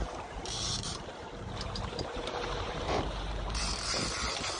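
Fishing boat's engine running with a steady low rumble. Wind gusts hiss on the microphone about half a second in and again near the end.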